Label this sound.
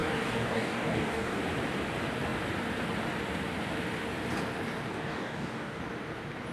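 machinery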